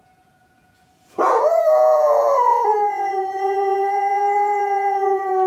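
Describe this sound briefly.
Tamaskan dog howling along with sirens. Three howls.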